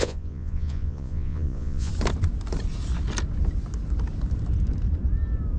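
Steady low wind rumble on the microphone, with several sharp clicks and knocks from small gear being handled aboard a kayak; the clearest come about a third of half a second in and around one and a half and three seconds in.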